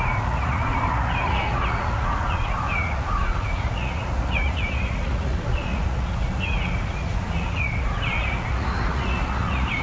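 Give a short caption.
Birds calling.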